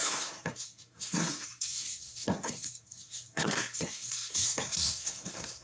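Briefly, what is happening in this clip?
Green floral tape being pulled off its roll and torn, and artificial flowers being handled, giving a run of irregular crinkling rustles.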